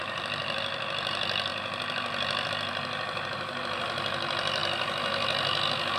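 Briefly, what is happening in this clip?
Farm machinery engines running, led by a tractor pulling a trolley, and growing steadily louder as it draws near. In the later part a steady droning whine joins in.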